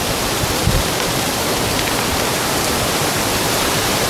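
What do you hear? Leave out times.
Steady hiss of rain falling.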